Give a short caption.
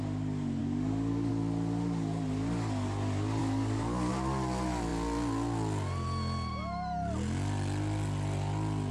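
Polaris RZR side-by-side's engine revving hard under load, its pitch surging up and down repeatedly as the throttle is worked on a steep, loose hill climb.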